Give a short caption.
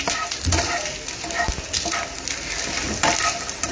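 Peanuts, garlic and chillies sizzling and crackling in a little hot oil in a ceramic-coated frying pan, with irregular clicks and scrapes from a slotted spatula stirring them as they roast.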